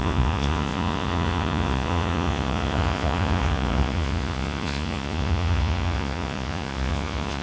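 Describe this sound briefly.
Steady low outdoor rumble of background noise, with a couple of faint clicks.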